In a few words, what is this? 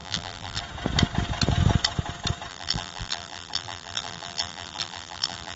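diesel engine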